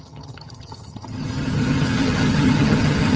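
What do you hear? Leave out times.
A steady machine hum with one constant low tone over a low rumble.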